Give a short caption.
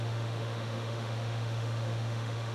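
Cockpit drone of a Cessna 310's twin piston engines and propellers in flight.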